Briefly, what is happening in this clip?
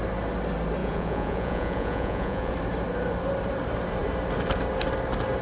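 Truck engine and tyre noise heard from inside the cab while driving at a steady pace, with a steady whine running through it.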